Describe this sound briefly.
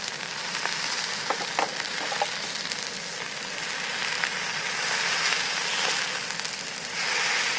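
Beef searing in a hot cast-iron pan: a steady frying sizzle with scattered sharp pops and crackles of spitting fat.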